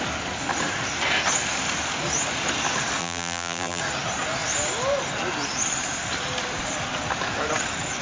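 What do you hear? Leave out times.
RC race cars running laps, their motors giving short high whines that rise in pitch again and again as the cars accelerate down the straights, with a few sharp clicks among them.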